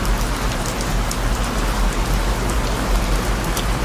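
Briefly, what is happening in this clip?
Steady rain falling, an even hiss with scattered drop ticks. Underneath run low, steady sine-like tones (the video lists 55 Hz, 117 Hz and 221 Hz among its frequencies).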